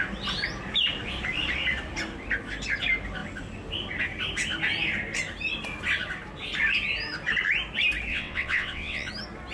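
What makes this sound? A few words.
bulbul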